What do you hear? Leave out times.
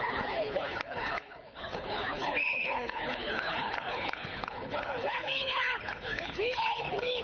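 Many overlapping voices of spectators and players chattering and calling out around a netball court, with no single clear speaker.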